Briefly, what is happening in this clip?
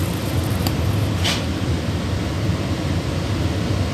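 Beaten eggs poured into a hot frying pan of vegetables, chicken and potato.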